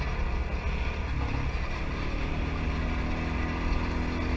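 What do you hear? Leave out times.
Kawasaki KFX 450R ATV's single-cylinder four-stroke engine running under way on a gravel road, heard from an on-board camera, its pitch shifting with the throttle.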